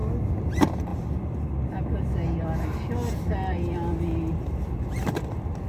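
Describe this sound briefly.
Car driving along a city road, heard from inside the moving car: a steady low road-and-engine rumble.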